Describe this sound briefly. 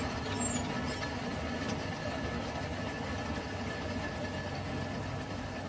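Lathe running steadily with a large multi-groove V-belt pulley spinning in its chuck: an even mechanical hum with a faint constant high whine.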